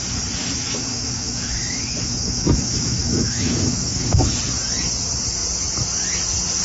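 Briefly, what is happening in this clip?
Steady high-pitched chorus of crickets.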